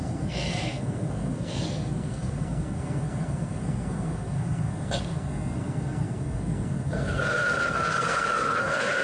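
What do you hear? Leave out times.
A woman gasping, whimpering and sobbing in pain over a steady low rumbling drone.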